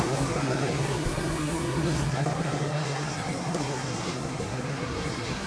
Soundscapes > Other
Supermoto Polish Championship - May 2025 - vol.3 - Racing Circuit "Slomczyn"
Recorded on TASCAM - DR-05X; Field recording on the Slomczyn racetrack near Warsaw, PL; Supermoto Championship;
bike, motorbikes, supermoto, warszawa, tor, moto, championship, smolczyn, motorcycles, racetrack